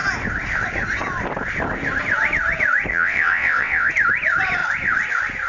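Car alarm siren warbling rapidly up and down several times a second, loudest in the middle, over a low rumble of wind and handling on the microphone.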